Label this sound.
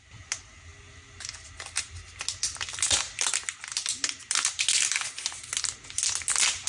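cellophane wrapper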